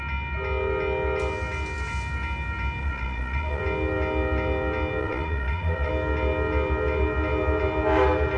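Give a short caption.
Horn of an approaching Amtrak Coast Starlight, led by P42DC diesel locomotives, sounding a series of about seven blasts.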